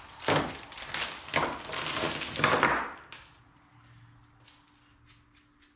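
A plastic parts bag crinkling and loose nuts and bolts jingling onto a steel workbench in three loud bursts, then lighter clinks as the hardware is sorted by hand.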